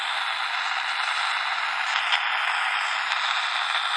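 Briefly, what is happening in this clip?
Static hiss from a Danita 86 six-channel walkie-talkie's speaker.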